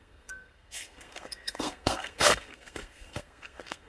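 A run of short metallic clicks and scrapes from handling a steel vernier caliper and scooter variator parts, busiest and loudest a little past the middle.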